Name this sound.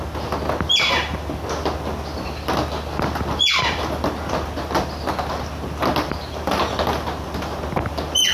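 parrot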